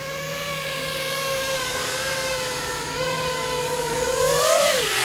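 A 250-size FPV quadcopter with T-Motor F80 1900 KV motors and 6-inch props flying close by: a steady buzzing whine of motors and propellers. Over the last second or so the pitch rises and dips several times as the throttle changes.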